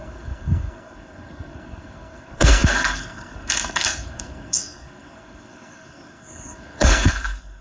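Two sharp shots from a Henry H001 .22 rimfire lever-action rifle, about four and a half seconds apart. About a second after each shot comes a short run of lighter metallic clicks as the lever is worked to chamber the next round.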